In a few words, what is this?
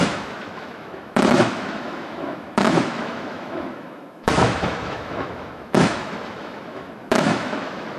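fireworks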